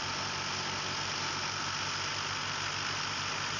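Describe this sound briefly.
Tractor engine running steadily while it drives a wheat thresher, with a continuous machine whir above the engine's drone.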